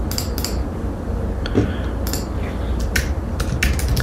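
Computer keyboard keystrokes, a handful of faint, irregular clicks, over a low steady hum.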